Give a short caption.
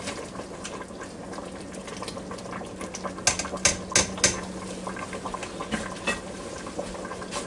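A plastic spoon stirring and pushing dry rotini pasta down into boiling soup in a Ninja Foodi's inner pot: scattered scrapes and clicks against the pot.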